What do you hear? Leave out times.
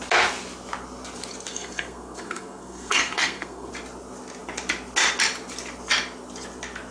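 Hard plastic parts clacking and knocking as a sewing machine's plastic extension table and its accessories are handled on a tabletop: a string of separate sharp clacks at uneven intervals.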